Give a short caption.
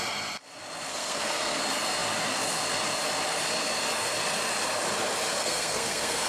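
Twin Pratt & Whitney PT6A turboprop engines of a de Havilland Canada DHC-6 Twin Otter floatplane running at taxi power as it taxis on the water: a loud, steady turbine whine with propeller noise.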